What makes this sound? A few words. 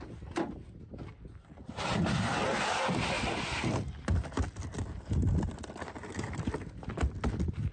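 pickup truck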